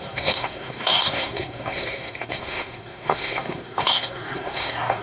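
Pakoda mix of chopped amaranth leaves, onion and gram flour being mixed by hand in a metal bowl: a soft rustle with irregular clinks and knocks of the hand against the bowl, the loudest about a second in and near four seconds.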